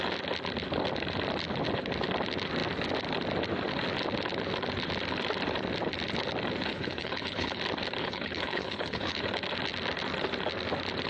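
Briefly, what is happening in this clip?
Wind rushing over an action camera's microphone as a bicycle rolls along a gravel and dirt track, the tyres running on loose stones and the bike rattling with many small knocks over the rough ground.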